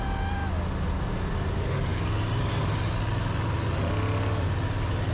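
Twin-turbo LS V8 vehicle cruising on the highway: steady engine drone and road noise.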